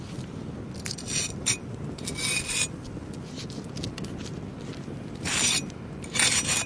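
Crisp tempura crust on fried ostrich heart crunching and scraping as the pieces are handled and cut with a large knife on a wooden board, in five short bursts, the last two near the end.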